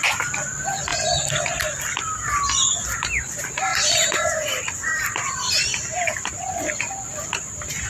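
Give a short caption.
Birds calling and chirping, with many short calls and a few higher chirps, over a steady high-pitched whine. Frequent light clicks run through it, in keeping with footsteps on the footpath while walking.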